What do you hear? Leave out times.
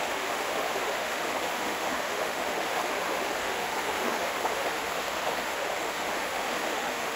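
Steady rushing-water ambience, as of a flowing stream, running evenly without change.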